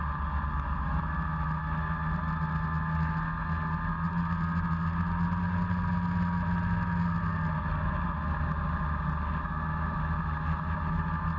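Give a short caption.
Snowmobile engine running steadily at trail speed, heard close up from the machine being ridden; its pitch rises and falls a little with the throttle.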